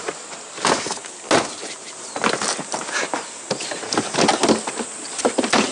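Plastic cooler boxes being handled and loaded: a string of hollow knocks and bumps, the two sharpest about a second and a second in, then a cluster of smaller bumps.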